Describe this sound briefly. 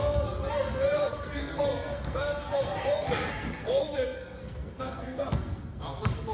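Basketball being dribbled and bouncing on a hardwood gym floor, with many short knocks echoing in a large hall, mixed with indistinct voices of players and spectators.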